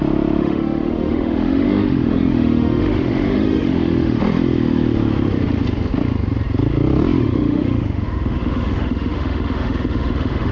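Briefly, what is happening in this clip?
Dirt bike engine being ridden on a trail, its revs rising and falling continually, with some rattling from the bike.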